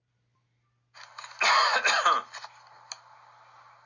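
A man coughs and clears his throat close to a phone microphone: two short loud bursts about one and a half seconds in, over a faint steady hum.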